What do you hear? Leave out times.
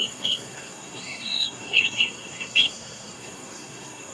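Oriental magpie-robins singing.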